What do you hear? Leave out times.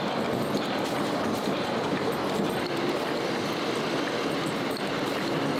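Screw-making press machinery running: a steady, unbroken mechanical din with faint scattered ticks and no pauses.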